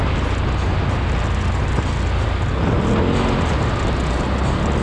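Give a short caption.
Turbocharged engine of a Polaris RZR Pro XP side-by-side revving up and easing off over a steady low drone.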